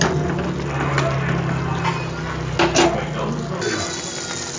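A steel spoon clinks and scrapes against the cooking pan as the noodles are stirred, with two sharp clinks about two and a half seconds in. From about three and a half seconds in, Maggi noodles simmer in the pan with a steady bubbling hiss.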